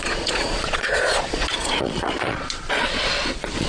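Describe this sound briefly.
Close-up sounds of a person biting and chewing roasted marrow bone, with many sharp crunching clicks and mouth noises.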